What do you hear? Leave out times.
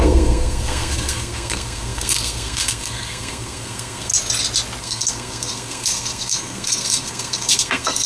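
Handling of a metal microphone boom arm.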